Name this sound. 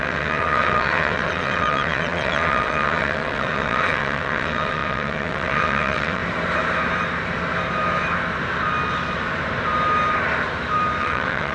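backup alarm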